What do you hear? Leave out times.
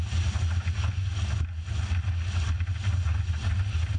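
Motorboat running steadily underway: a constant low engine drone with a rush of wind and water over it.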